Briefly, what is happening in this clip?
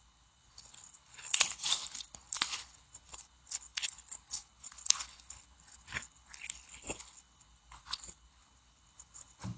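Pink glitter slime squeezed and stretched by hand, giving a string of sharp clicks, pops and squelches.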